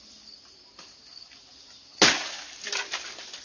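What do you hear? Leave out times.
Leafy twigs and branches being pulled and snapped by hand.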